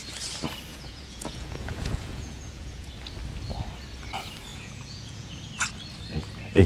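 Brief wet rustling and splashing as a just-landed small common carp is handled, then a quiet outdoor background with scattered small clicks, faint bird chirps and a short knock near the end.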